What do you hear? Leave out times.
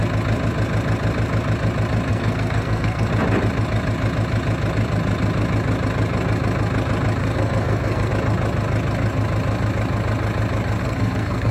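Ostrówek backhoe loader's diesel engine running with a whine over it while the backhoe arm is worked.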